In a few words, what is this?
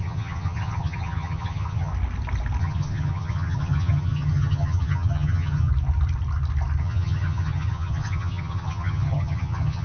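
running water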